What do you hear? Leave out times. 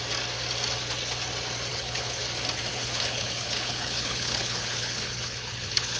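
Model Thomas the Tank Engine locomotive running along its track: a steady, quiet whir and rattle of the motor and wheels on the rails, with a constant low hum underneath.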